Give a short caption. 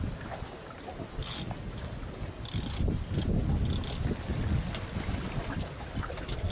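Wind buffeting the microphone throughout, with five short, high-pitched rasps from the surfcasting rod's reel as it is worked at the rod's base.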